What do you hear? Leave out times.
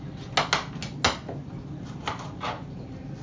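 Knife knocking and clattering on a plastic cutting board as Brussels sprouts are cut in half by hand: a string of sharp, irregular knocks.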